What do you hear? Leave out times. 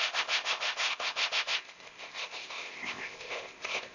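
Hand sanding of the super-glued end of a 30 thou plasticard cylinder with a sanding strip.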